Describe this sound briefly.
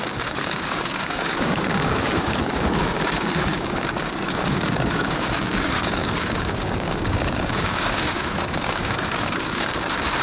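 Jeep Wrangler JKU driving over a rocky trail in rain, its engine running under a steady hiss of rain and tyre noise.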